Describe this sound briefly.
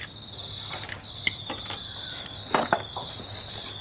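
Scattered light metallic clicks and taps of a steel pick tool working among the valve tappets of an open engine cylinder head.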